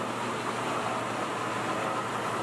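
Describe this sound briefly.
Large Stanko engine lathe (Ryazan model 165) running, a steady mechanical hum of its drive motor and headstock gearing.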